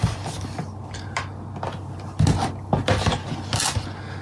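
Cardboard and paper packaging of a camera box being handled and opened: a handful of short scrapes, rustles and taps as the paper sleeve and inner box flap are pulled, loudest a little past halfway and again near the end.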